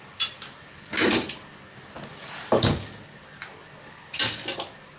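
A metal serving spoon knocking and scraping against a metal pot and pan four or five times, short sharp clinks, while meat sauce is scooped out and dropped onto lasagna sheets.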